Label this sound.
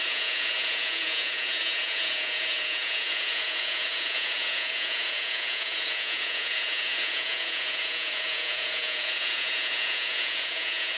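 angle grinder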